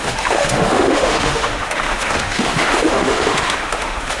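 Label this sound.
water splashing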